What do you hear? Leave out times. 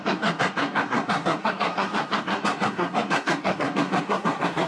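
GWR Modified Hall 4-6-0 No. 6990's two-cylinder exhaust beating hard and evenly as it accelerates a passenger train, the beats coming quicker.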